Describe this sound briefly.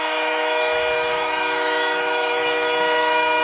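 Arena goal horn sounding one long, steady multi-tone blast right after a hockey goal, over a cheering crowd.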